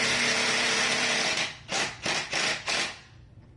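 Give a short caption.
DeWalt 20V MAX XR cordless impact driver driving a screw into wooden bed-frame parts: one short burst.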